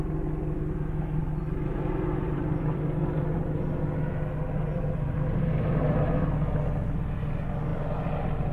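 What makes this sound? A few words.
aircraft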